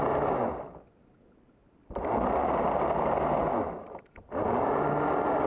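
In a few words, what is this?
pole saw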